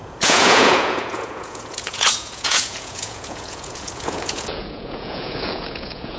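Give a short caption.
A single shot from a 12-gauge Ithaca shotgun, sharp and loud.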